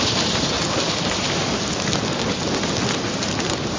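Steady steam hiss from Reading T-1 class 4-8-4 steam locomotive No. 2102 standing at a stop, steam blowing from the top of its boiler, over a low rumble.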